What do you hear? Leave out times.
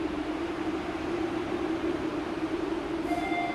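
MBTA Red Line subway train standing at an underground platform with its doors open, its onboard equipment giving a steady low hum.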